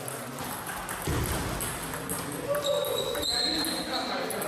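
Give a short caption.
Table tennis ball clicking off bats and the table during a rally, a few sharp taps, with people's voices in the hall.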